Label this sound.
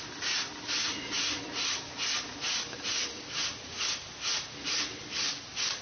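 safety razor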